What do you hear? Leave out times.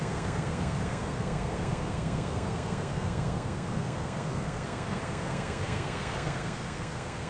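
Ocean surf.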